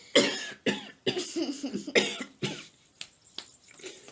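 A man coughing hard after choking on a sip of coffee: about six harsh coughs in the first three seconds, then a few weaker ones.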